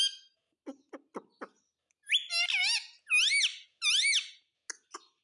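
Indian ringneck parakeet making high, squeaky calls that bend up and down in pitch: one at the start, then a run of three or four from about one and a half seconds in. A few short clicks fall in the gaps.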